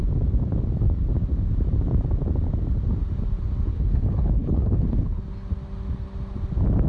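Wind buffeting a phone microphone outdoors: a loud, uneven low rumble. It eases for a moment about five seconds in, and a faint steady hum shows beneath before the rumble returns.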